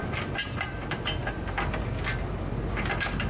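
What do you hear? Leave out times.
Metal clinking and ticking of bolts, washers and a wrench as a receiver hitch's mounting bolts are fitted and run in. The ticks come in irregular clusters over a low steady hum.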